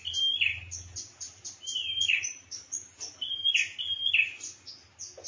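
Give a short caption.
A prenjak calls continuously.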